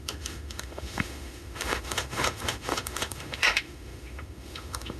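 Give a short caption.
Cold start of a carbureted 2002 Suzuki SV650's V-twin engine in freezing weather after sitting overnight. After a few faint clicks.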